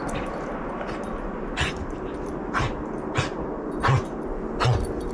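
A dog making five short, sharp vocal sounds, irregularly spaced from about two seconds in, the last two loudest, over a steady background hiss.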